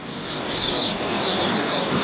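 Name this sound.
birds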